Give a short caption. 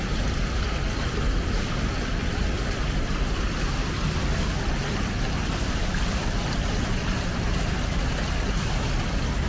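Steady low engine rumble under an even hiss.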